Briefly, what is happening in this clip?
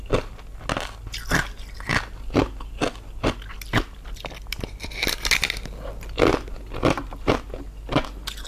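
Close-miked biting and chewing of hollow ice frozen in the shape of a glass: a steady run of sharp, irregular crunches and crackles as the thin ice shell snaps and breaks between the teeth, with several louder bites.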